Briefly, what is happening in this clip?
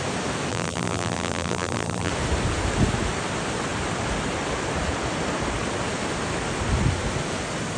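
Steady, loud rush of a waterfall, with a few brief low thumps on the microphone.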